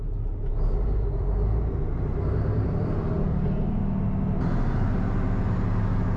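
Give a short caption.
Ex-army Mack truck's diesel engine running, heard from inside the cab while the truck is driven, its note shifting in pitch several times.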